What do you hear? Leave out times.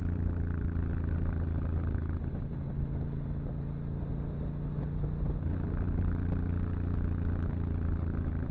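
1997 Ducati 900SS's air-cooled 90-degree V-twin running on the move at a steady pitch, its note growing stronger and easing off several times as the throttle is opened and closed, with wind noise on the microphone.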